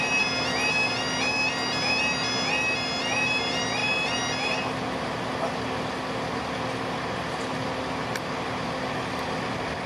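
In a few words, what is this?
diesel train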